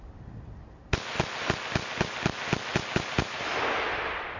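A CZ 512 semi-automatic .22 WMR rimfire rifle fires a rapid string of about ten shots, about four a second, its action cycling itself between rounds. The shots are followed by a rush of noise that swells and fades.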